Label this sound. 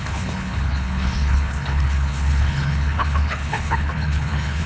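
chicken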